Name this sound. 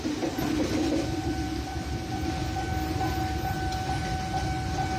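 level crossing alarm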